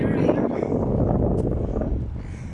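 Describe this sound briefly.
Wind buffeting a phone's microphone: an uneven, rumbling noise.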